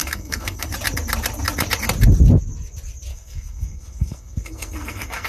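Grasscutter (greater cane rat) chewing a fluted pumpkin (ugu) stem: a rapid run of crisp crunching clicks. A loud low thump about two seconds in, after which the chewing clicks come sparser and quieter.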